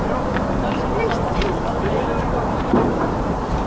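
Indistinct distant voices over steady open-air ambience at a soccer field, with one short knock about three seconds in.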